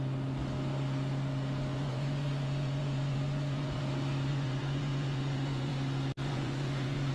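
Boat engine running steadily, a constant drone with no revving, with a rushing noise over it. The sound breaks off for a moment about six and a half seconds in, then carries on unchanged.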